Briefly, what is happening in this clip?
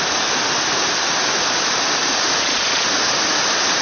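Small waterfall splashing down a rock face into a woodland stream: a steady, even rush of falling water.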